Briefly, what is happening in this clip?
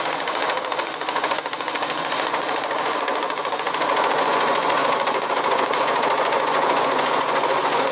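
Robinson R44 helicopter running steadily in a hover close overhead, its rotor and piston engine making a loud, continuous rhythmic beat.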